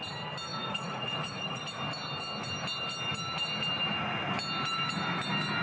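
Small kids' amusement train running along its narrow track. Its wheels click evenly over the rails several times a second, and the sound grows a little louder as it nears.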